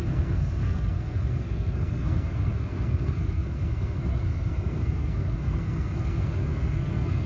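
Boeing 747-400 cabin noise heard over the wing during takeoff: the four jet engines at takeoff power make a steady deep rumble as the airliner lifts off the runway and climbs.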